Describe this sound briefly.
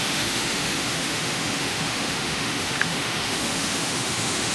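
Steady hiss of rain falling on a wet street, with the tyre swish of cars on the wet road swelling and fading several times.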